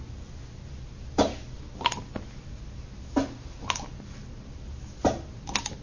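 Glass cupping cups working on a bare back: about seven short pops and clinks as the cups' suction breaks and the glass knocks, a few with a faint glassy ring, over a low steady hum.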